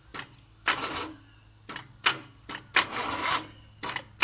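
Starter solenoid on a Harbor Freight 670cc V-twin clicking again and again at uneven intervals, with a short rattle about three seconds in, as the starter fails to turn the engine over: the battery is too weak, which the owners take for a dead battery.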